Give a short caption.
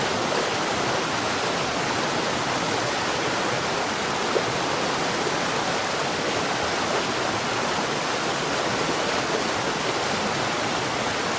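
Water falling fast underground: a steady, unbroken rush of pouring water.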